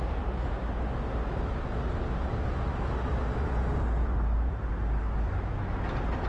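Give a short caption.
City road traffic heard from a moving bicycle, with a constant low rumble.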